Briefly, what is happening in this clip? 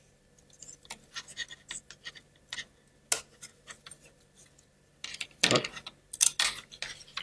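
Sharp clicks and snaps of thin laser-cut plywood as a large fretwork part is pressed out of its sheet and handled.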